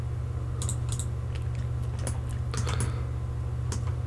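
Computer keyboard keys and mouse buttons clicking, about half a dozen separate clicks, over a steady low electrical hum.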